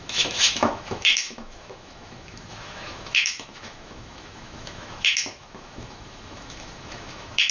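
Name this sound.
clicker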